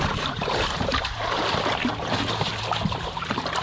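Water splashing and churning at the side of a boat as a landing net scoops a fish out of the sea, with a few sharper splashes. A steady low engine hum runs underneath.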